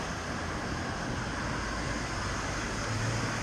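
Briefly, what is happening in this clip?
Steady hiss of garage background noise under a car on a lift.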